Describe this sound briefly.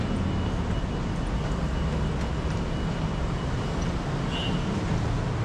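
City street traffic: vehicle engines running and passing.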